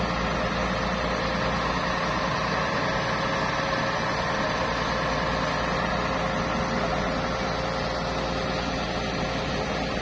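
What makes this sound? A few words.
concrete pump truck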